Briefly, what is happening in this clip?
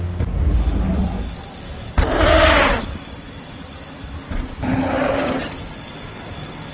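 Transition TR11 mountain bike ridden fast down a dirt freeride trail: tyre noise and wind rush.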